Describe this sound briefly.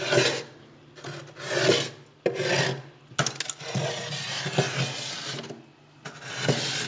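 Spoon scraping built-up frost off the inside walls of a freezer.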